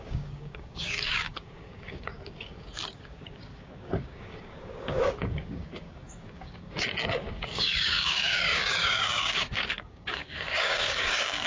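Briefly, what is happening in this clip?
Protective paper backing being peeled off a perspex (acrylic) sheet, crackling and tearing in several separate pulls.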